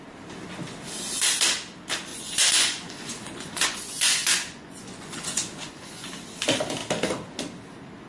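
Aluminium photo tripod being set up: its leg locks snap open and shut in a run of sharp clicks, several in quick pairs, as the leg sections are extended. About six and a half seconds in comes a rattly clatter as the legs are spread and set down on the floor.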